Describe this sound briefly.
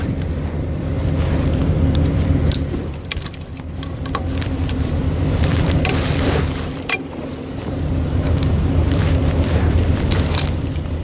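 A heavy machinery engine running at a steady pitch, fading briefly a few times, with scattered clicks and rattles over it.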